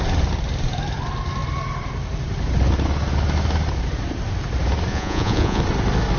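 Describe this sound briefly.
Motorbike engine running at low speed in slow, congested traffic, with a steady low rumble of engines and road noise from the surrounding vehicles.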